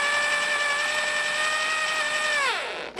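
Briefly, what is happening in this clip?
Electric drill with a titanium bit drilling out a broken, rust-seized stainless bolt in the steel body of a 1982 Land Rover Series III. After a few light clicks.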